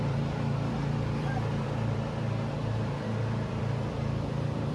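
Boat engine running steadily: a low, even drone with a slow, regular swell in its level.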